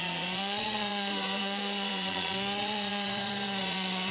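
Two-stroke chainsaw running at high revs while cutting into the base of a standing tree trunk. It makes a steady, high engine note that wavers slightly under load.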